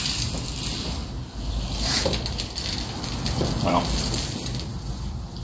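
Microfiber towel rubbed over a car's painted hood, a soft hissing rub as a spray detailer is buffed off.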